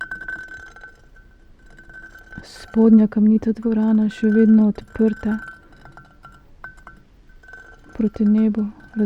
quarry, Marušići, Croatia - void voices - stony chambers of exploitation - sedimented time
the moment I wanted to stream to radio aporee, but connection was too fragile, spoken words, stone and iron
9 July 2014, ~15:00